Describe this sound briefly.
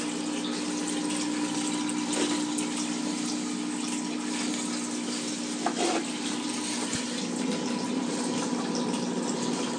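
Small aquarium's internal filter running: a steady trickle and bubbling of water over a low, even hum.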